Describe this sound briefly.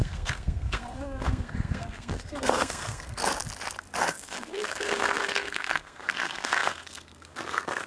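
Footsteps crunching on a gravel path, an irregular run of scuffs and crackles.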